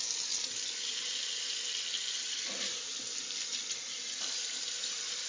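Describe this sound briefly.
Hot water poured from a wok through a mesh strainer into a kitchen sink, splashing and tapering off. After a clank.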